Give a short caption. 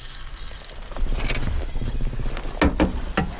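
Fishing reel in use while a hooked rainbow trout is played, the reel's mechanism whirring and clicking.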